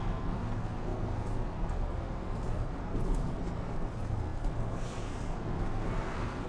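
Isuzu city bus on the move, heard from inside at the front of the cabin: a steady low engine drone with road and tyre noise.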